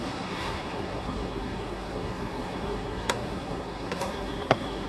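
Steady factory-hall background noise. A few sharp clicks cut through it, the two loudest about three and four and a half seconds in.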